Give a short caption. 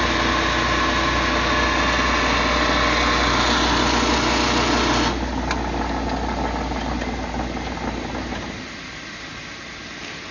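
Large double-ended pedestal grinder running steadily under power with no work on the wheels, a strong low hum under a steady whine.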